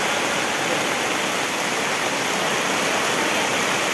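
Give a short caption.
Heavy rain driven by strong wind, a steady, loud rushing hiss.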